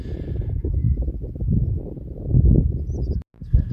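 Wind buffeting the microphone in uneven gusts, with a short dropout to silence near the end.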